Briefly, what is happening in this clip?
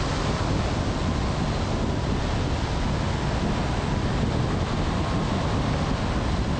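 Wind rushing over the onboard camera of a radio-controlled model airplane gliding with its motor throttled back.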